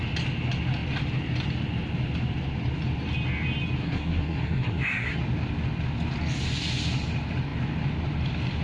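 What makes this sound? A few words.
diesel locomotive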